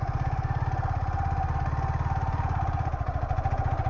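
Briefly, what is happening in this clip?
Motorcycle engine, a Yamaha R15 V3's single-cylinder four-stroke, running steadily at an even speed.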